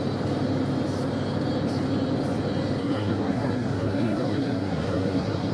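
Steady road and engine noise of a moving car, heard inside the cabin.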